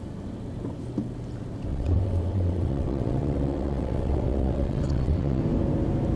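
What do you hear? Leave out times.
Car engine and road noise heard from inside the cabin as the car pulls away from a standstill at traffic lights.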